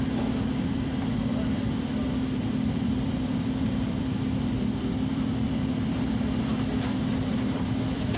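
Steady low mechanical hum, with a few faint clicks in the last few seconds.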